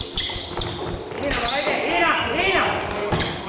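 Basketball bouncing on a hardwood gym floor in a few sharp, irregular thuds, with players calling out during play, echoing in the large hall.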